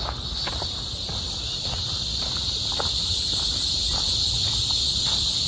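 A dense chorus of cicadas in the trees makes a steady, high buzz. Under it come soft footsteps on a dirt and leaf-litter trail, about two a second.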